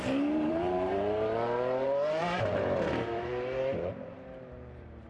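Mazda RX-7's naturally aspirated, peripheral-ported 26B four-rotor engine revving. The pitch climbs steadily for about two and a half seconds, drops sharply with a quick blip, then falls about three and a half seconds in to a quieter, steady lower note.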